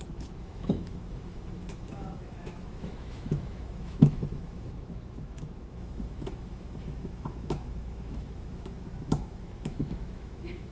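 Small clicks and taps of Librem 5 smartphone parts being handled and fitted back together, scattered and irregular, with the sharpest knock about three and a half seconds in.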